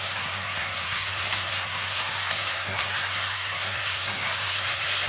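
Chicken pieces coated in egg-white marinade sizzling steadily in hot oil in a nonstick pan over high heat while a silicone spatula stirs and turns them. There are a few soft knocks of the spatula against the pan, over a steady low hum.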